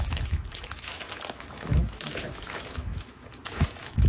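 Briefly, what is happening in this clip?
A crinkly plastic snack bag being handled and pulled open, its wrapper crackling and crinkling continuously.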